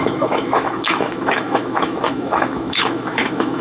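A person chewing a mouthful of fried chicken with the mouth closed: soft, irregular wet chewing with a few sharper crunches, about a second in, near three seconds and near the end.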